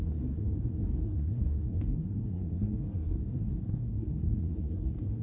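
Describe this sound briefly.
Steady low rumble inside an airliner cabin during the descent to landing: engine and airflow noise, with a faint steady hum and a few light clicks.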